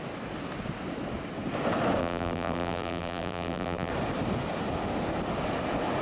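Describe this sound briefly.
Ocean surf breaking on a sand beach and against the rocks of a jetty, a steady rushing wash with wind buffeting the microphone.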